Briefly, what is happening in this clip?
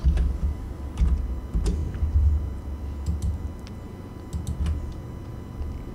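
Scattered clicks of a computer keyboard and mouse as values are entered and adjusted, with a few low dull thuds among them.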